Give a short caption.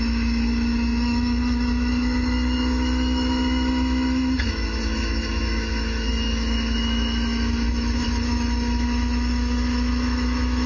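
Race car engine heard from inside the cabin under full throttle.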